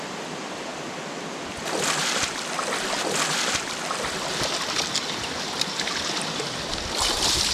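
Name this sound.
stream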